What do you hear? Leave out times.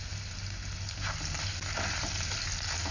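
Whole spices sizzling in hot oil in a kadai.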